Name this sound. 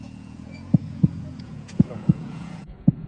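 horn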